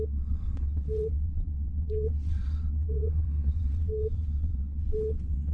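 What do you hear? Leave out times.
A UPS's alarm beeping.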